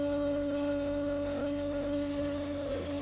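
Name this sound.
tuning fork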